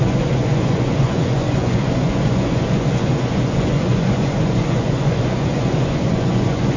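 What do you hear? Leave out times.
Steady low mechanical rumble, like a motor or engine running at constant speed.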